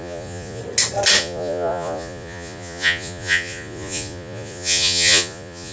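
Dry garlic skins crackling and rustling as cloves are peeled by hand: a series of short, crisp, faint rustles, the loudest a little over half a second in and another cluster about four and a half seconds in.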